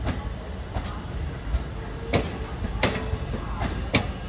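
Passenger coaches of an Indian Railways express train rolling slowly past as it departs, a steady low rumble with a sharp clack about once a second as the wheels cross rail joints.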